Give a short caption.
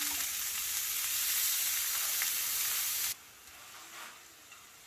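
Beef chuck flap steaks sizzling loudly as they fry in a nonstick frying pan.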